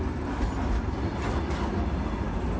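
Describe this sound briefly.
Loaded BOMN flat wagons of a freight train rolling past close by: a steady rumble of wheels on rail with irregular clacks as the wheels cross rail joints.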